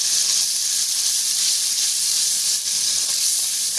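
Tomato paste sizzling in hot oil over fried onions in an aluminium karahi: a steady hiss. A short knock comes near the end as it is stirred.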